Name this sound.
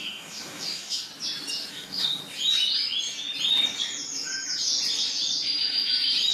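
finch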